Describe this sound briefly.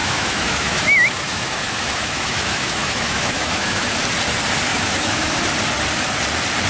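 Ground-level plaza fountain: dozens of small water jets spray up from the paving and splash back down, a steady rushing hiss.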